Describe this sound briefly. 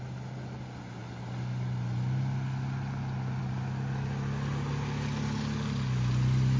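A four-wheel-drive vehicle's engine running as it drives, growing steadily louder.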